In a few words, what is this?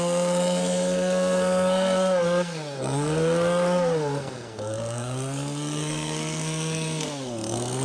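brush cutter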